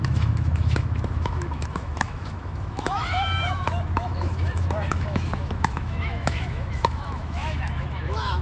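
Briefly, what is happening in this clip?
Pickleball paddles striking a plastic pickleball: many short, sharp pops at irregular intervals throughout. A steady low rumble and brief voices run underneath.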